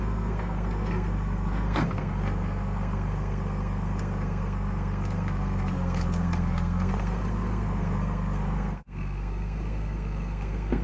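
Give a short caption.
JCB 3DX backhoe loader's Kirloskar diesel engine running steadily while the backhoe digs, its note shifting up and down a few times as the hydraulics take load.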